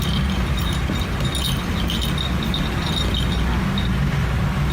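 A small bell on a cat's collar jingling in short, irregular bursts as the cat moves and paws during play, over a low steady background rumble; the jingling stops about four seconds in.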